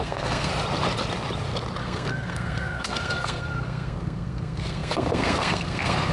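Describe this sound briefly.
Pruning shears snipping bell peppers off the plant.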